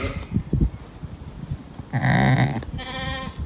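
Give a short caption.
Zwartbles sheep bleating.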